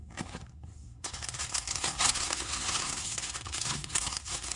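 Clear plastic cellophane bag crinkling and rustling as it is handled, starting about half a second in, with many quick crackles.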